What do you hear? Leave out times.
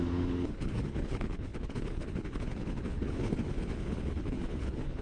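BMW R1250 GS boxer-twin engine pulling on the open road, its pitch climbing as it accelerates.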